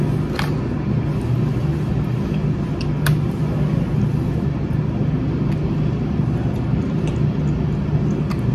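Steady low background hum, with a few faint clicks from handling a mochi in its plastic wrapping.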